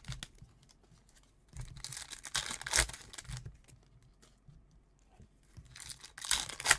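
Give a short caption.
Foil wrappers of Topps Chrome trading-card packs being torn and crinkled open by hand, in three bursts of crackling.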